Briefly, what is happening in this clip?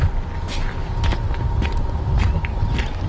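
Footsteps crunching on gravel as a person walks at an even pace.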